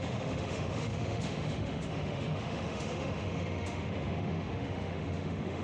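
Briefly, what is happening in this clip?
A MAN NL323F A22 diesel bus on the move, heard as a steady rumble of engine and road noise. A few sharp rattles from the body and fittings cut through it.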